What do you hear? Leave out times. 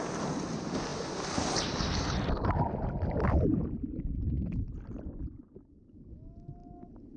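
Whitewater of a breaking wave rushing and splashing around a surfboard.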